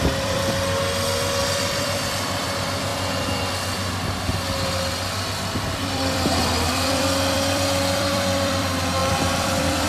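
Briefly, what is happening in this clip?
Cat M316D wheeled excavator's diesel engine running steadily under a pitched hydraulic whine that dips and bends as the boom and tiltrotator move.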